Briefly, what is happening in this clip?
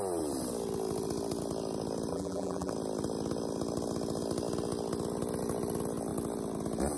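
Stihl MS260 two-stroke chainsaw idling.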